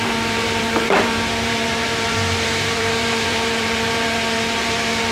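Steady electrical mains hum with a stack of even tones, and a single light click about half a second in.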